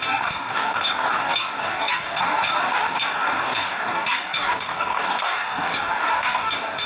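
Many sharp knocks and taps in quick, irregular succession, made by hands striking a stage floor, over a steady background hiss.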